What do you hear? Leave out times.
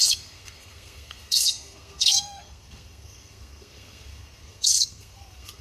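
A series of short, high-pitched animal chirps.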